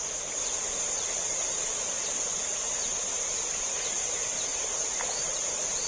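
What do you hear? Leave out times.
Insects droning in a steady, high-pitched chorus.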